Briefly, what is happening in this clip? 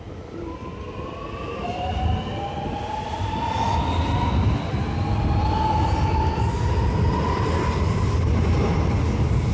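Sydney Metro Alstom Metropolis driverless metro train pulling away from the platform, the whine of its electric traction drive rising in pitch in several tones as it accelerates.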